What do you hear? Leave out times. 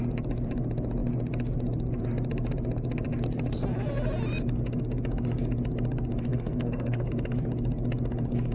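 A steady low hum.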